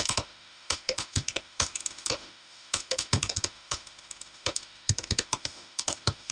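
Typing on a computer keyboard: irregular key clicks in quick runs of several a second, beginning after a short pause.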